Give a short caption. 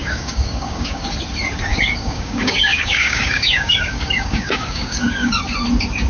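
Small birds chirping faintly in quick runs of short high notes.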